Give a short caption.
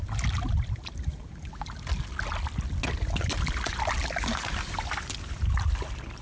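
Wet mud and shallow muddy water being worked with a hoe and bare hands.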